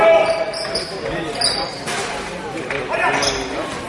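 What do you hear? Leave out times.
Basketball game sounds in a large sports hall.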